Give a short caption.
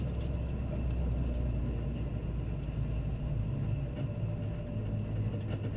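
Supercharged 1.6-litre Toyota 4A-GZE four-cylinder engine of a Corolla race car, heard from inside the stripped cabin, running at steady, even revs at low pit-lane speed.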